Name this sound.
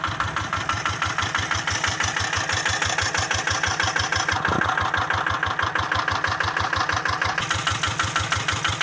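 diesel engine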